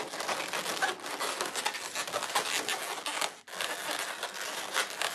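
Latex twisting balloons being twisted and rubbed together in the hands: a continuous crackly, squeaky rubbing, with a brief break a little past halfway.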